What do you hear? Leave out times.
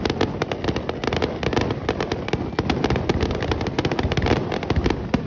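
Aerial fireworks display.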